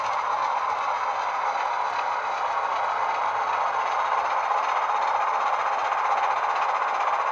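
Two model Class 26 diesel locomotives running together on their sound decoders, playing a steady Sulzer diesel engine sound through small onboard speakers, thin and with hardly any bass. It grows slightly louder as the locos approach.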